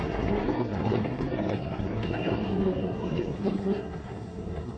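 Steam locomotive working hard on a steep climb, a loud continuous heavy rumble. A thin high-pitched tone sounds faintly from about two to four seconds in.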